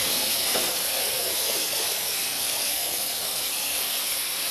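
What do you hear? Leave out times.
High-pressure spray wand of a coin-operated self-service car wash blasting water onto a car's body: a steady hiss of spray.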